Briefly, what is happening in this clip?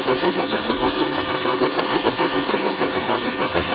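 Axial SCX10 III RC crawler's electric motor and geared drivetrain whining steadily under load, with a rattling mechanical edge.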